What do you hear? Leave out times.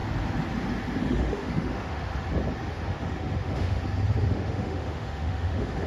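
A fire engine's low engine rumble as it pulls out of the station.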